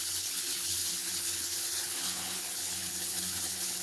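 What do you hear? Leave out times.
Kärcher K3.91 electric pressure washer running steadily: its motor and pump hum under the hiss of the water jet blasting against a garage door.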